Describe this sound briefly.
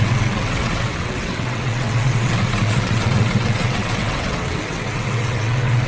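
Steady low car engine hum with road noise, unchanging throughout, with no distinct crash impact.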